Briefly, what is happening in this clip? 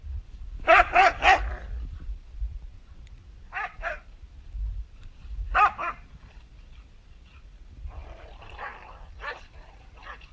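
Carolina dogs giving short play barks as they wrestle and chase.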